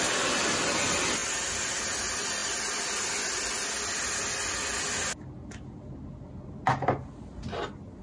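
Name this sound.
hair dryer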